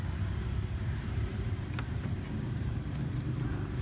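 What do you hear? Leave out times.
Steady low rumble of a running engine.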